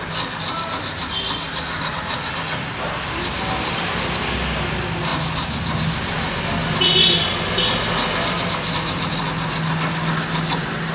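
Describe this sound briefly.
Toothbrush bristles scrubbing rapidly on an amplifier circuit board in short spells, cleaning the sprayed preset trimmer that is suspected of causing the wrong voltages.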